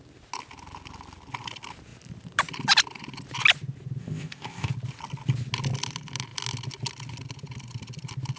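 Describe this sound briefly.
Rivet nuts being set in a sheet-metal bracket with a hand rivet nut tool: scattered sharp metallic clicks, with longer stretches of crunching and scraping as the tool is worked.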